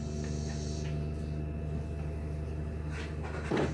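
Things being moved about inside an open kitchen wall cupboard, with one sharp knock near the end, over a steady low hum.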